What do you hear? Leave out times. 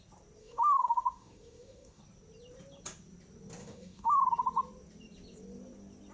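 Caged zebra dove (perkutut) singing in a fast tempo.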